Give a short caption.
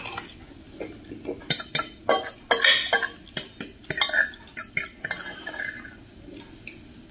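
A man chewing noodles, with a metal fork clinking and scraping against a glass bowl.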